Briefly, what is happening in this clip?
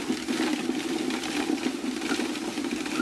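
Hand-cranked beet shredder grinding apples.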